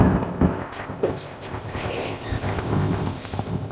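Wind rushing over the microphone together with the low rumble and clatter of a Matterhorn Bobsleds car running along its tubular steel track.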